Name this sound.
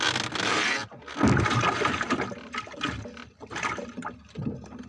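fishing line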